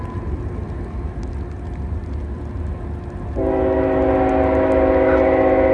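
Train horn sounding one long blast, several notes held together as a chord, starting about three and a half seconds in and ending near the end. Under it, a steady low rumble.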